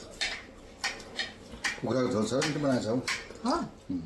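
Cutlery clinking against plates a few times, then a person's voice from about halfway through.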